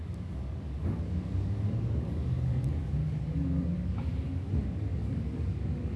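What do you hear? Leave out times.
Interior of an EP2D electric train in motion: a steady low rumble of wheels on the track.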